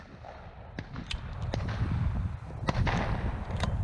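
Several sharp shotgun reports at a distance, the clearest two about three and four seconds in, over a steady rumble of wind on the microphone.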